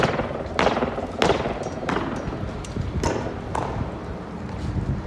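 Flag escort squad stamping in drill, hard shoes striking concrete in six sharp, echoing stamps over about four seconds, then fading to faint steps.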